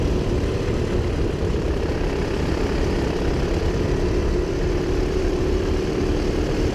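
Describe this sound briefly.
Go-kart engine running continuously under the driver, its pitch rising and falling with the throttle through the corners, over a steady rushing noise.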